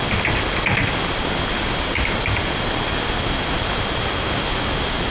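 Computer keyboard keystrokes in a few short bursts of typing during the first half, then only a steady background hiss.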